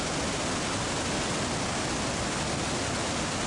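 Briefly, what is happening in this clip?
Victoria Falls on the Zambezi River: a broad, heavy curtain of water plunging into the gorge, heard as a loud, steady rush of falling water.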